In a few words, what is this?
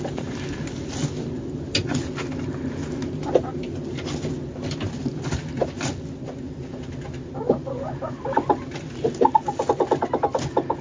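chicken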